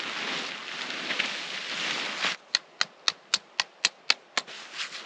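Shuffling movement through snow that stops suddenly, followed by a series of about eight sharp, evenly spaced clicks, roughly four a second.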